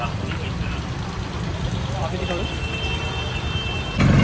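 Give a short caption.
Town street noise with vehicle engines running and some voices, in several abruptly changing clips.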